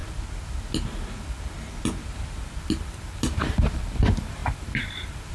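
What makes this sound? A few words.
computer mouse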